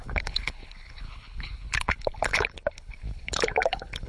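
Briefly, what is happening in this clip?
Water sloshing and gurgling around a camera riding at the sea surface, as it dips under and comes back up, with many irregular sharp splashes against it.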